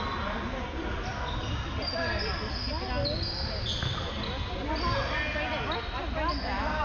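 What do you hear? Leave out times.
Basketball game on a hardwood gym court: the ball bouncing, many short high-pitched sneaker squeaks, and indistinct players' and spectators' voices echoing in the large hall, over a steady low rumble.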